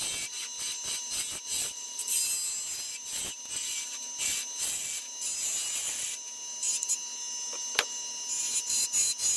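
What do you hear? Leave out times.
Wood lathe running while a hand-held turning tool cuts the face of a spinning barn-wood disc blank: a steady motor hum under an uneven scraping hiss as shavings peel off.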